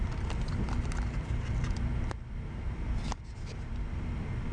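Handling noise of plastic blister packs of car air fresheners on metal pegboard hooks: a few sharp clicks, the loudest about two and a half seconds in and another about a second later, over a steady low rumble.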